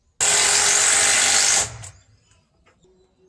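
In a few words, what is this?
cordless drill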